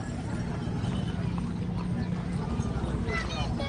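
Horses' hooves clip-clopping on a paved road as decorated horses and a horse-drawn carriage walk past, over the chatter of voices.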